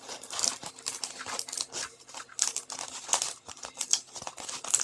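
Diamond painting canvas and its paper cover crinkling and crackling in irregular bursts as it is handled and unrolled, the paper lifting away from the canvas.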